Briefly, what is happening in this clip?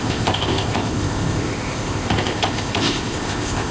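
Irregular light clicks and taps over a faint steady room hum.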